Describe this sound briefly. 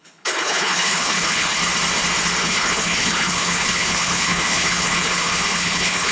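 Riding lawn mower's engine running steadily.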